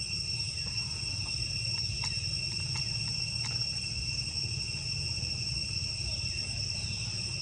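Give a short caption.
Steady insect drone of two unbroken high-pitched tones, over a low steady rumble.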